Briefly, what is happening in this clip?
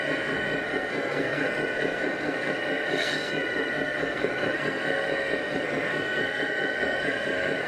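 Radio-controlled hydraulic model excavator (a Hitachi Zaxis 330) at work: a steady, fast-pulsing engine-like drone with a high whine that sags in pitch and recovers several times as the arm and bucket take load, and one small click late on.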